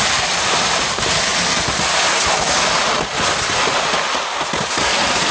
Snowy Pushing
moving, pushing, push, snow